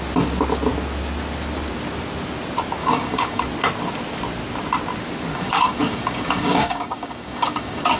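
Scattered small clicks and taps of a plastic solar charge controller case being handled and prodded with a thin metal tool, the loudest near the end.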